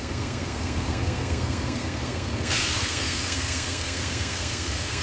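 Raw minced chicken sizzling in hot oil as it is added to fried onion and tomato in a metal kadai. The hiss grows louder about two and a half seconds in.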